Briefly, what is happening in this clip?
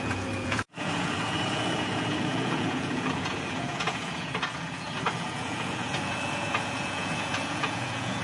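Diesel engine of a JCB 3DX backhoe loader running steadily at the worksite, with a faint steady whine over the hum.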